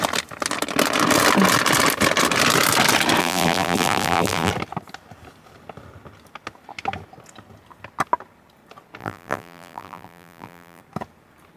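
A plastic treat pouch crinkling and rustling loudly for about five seconds as it is worked open by hand. Then scattered small clicks and crunches as a dog takes and chews a Greenies dental chew.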